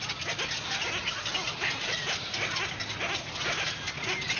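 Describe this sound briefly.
Many birds calling at once: a dense, unbroken chatter of short calls.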